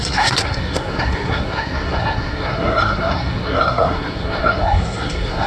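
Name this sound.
bird flock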